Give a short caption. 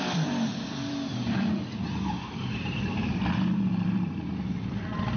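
A car engine running and revving.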